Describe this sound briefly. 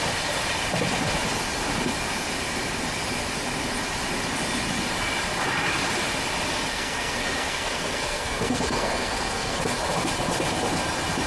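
Ganga Kaveri Express passenger coaches running along the line: a steady rumble with the clickety-clack of wheels over the rails.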